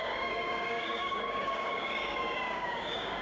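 A long, high-pitched cry from one voice, held for about three seconds, over the steady murmur of a large crowd.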